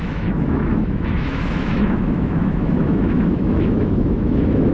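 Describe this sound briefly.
Wind buffeting the microphone while riding along the street: a loud, steady low rumble with a few brief hissy gusts.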